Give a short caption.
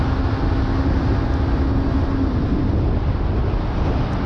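Honda CB500F's 471 cc parallel-twin engine under hard acceleration.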